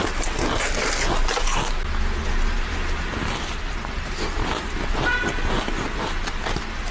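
Metal spoon scraping and scooping soft shaved ice in a plastic tub, a quick run of crisp crunchy scrapes for about two seconds. Then quieter, sparse crunching as a mouthful of the soft ice is chewed, with one brief high squeak a little past halfway.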